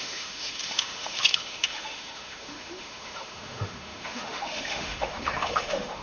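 A metal ladle stirring chicken pieces in sauce in an aluminium pot: wet sloshing of the liquid, with a few sharp clicks about half a second in.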